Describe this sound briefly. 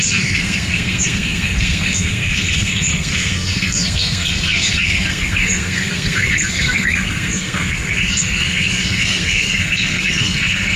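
Wild birds chirping and singing over a steady low background rumble.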